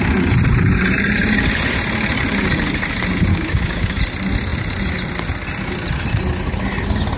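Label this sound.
tractor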